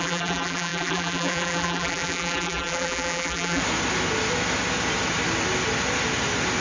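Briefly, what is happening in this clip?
Yanmar diesel generator engine on a cargo ship running on a test run just after its service, a loud steady mechanical din in the engine room.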